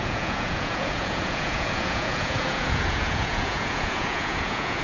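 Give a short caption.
Breaking ocean surf washing steadily over the shallows, with wind gusting on the microphone.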